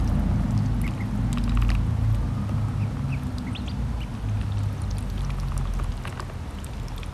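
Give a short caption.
Ducklings giving scattered short, high peeps while pecking and shuffling in wood shavings, with brief clicks and rustles. Under them runs a steady low hum that slowly fades.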